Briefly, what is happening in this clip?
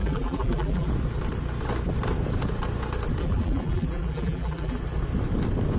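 Motor scooter engine running steadily at low speed as it is ridden slowly along the road.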